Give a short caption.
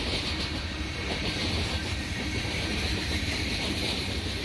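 A train passing close by on the BNSF triple-track main line: a steady, loud rumble with a continuous clatter of wheels over the rails.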